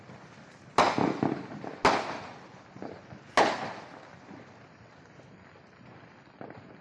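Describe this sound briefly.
Two 3-inch heavy-load single-shot firework mortar shells launching and bursting: a series of sharp bangs, each dying away in an echo.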